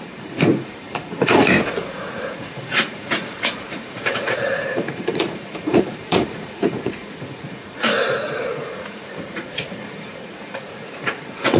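Irregular clicks and knocks of a model railway steam locomotive being handled by hand and set down on the track, the sharpest knock about a second in and another cluster near the end.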